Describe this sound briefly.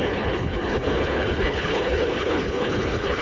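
Bombardier metro train running in through the tunnel and into the station: a steady rumble throughout.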